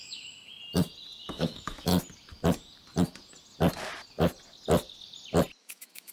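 Pigs grunting: a run of short, loud grunts, about two a second, that stops shortly before the end.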